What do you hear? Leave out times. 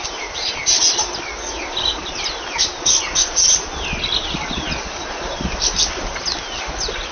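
Small birds chirping.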